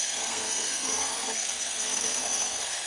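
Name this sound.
drill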